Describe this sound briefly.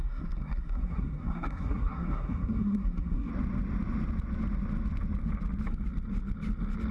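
Steady wind rush and road noise on a bicycle-mounted action camera as the bike descends a paved road, heavy in the low end, with a few faint clicks from the bike.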